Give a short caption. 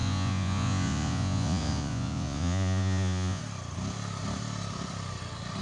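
Motorcycle engine running under load as the bike is ridden, its pitch shifting in steps.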